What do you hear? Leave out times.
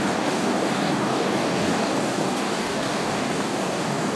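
Steady wash of ocean surf breaking on a beach, an even rushing noise that holds level throughout.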